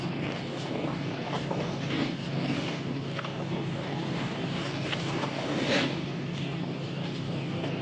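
Steady low mechanical drone, like a motor running, with wind-type noise and a few scattered short clicks and rustles as calves feed at a wooden trough.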